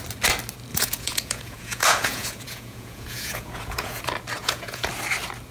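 Handling of a nylon military holster and a pistol: stiff nylon fabric rustling and scraping, with scattered small clicks and one sharp, loud click about one and a half seconds in.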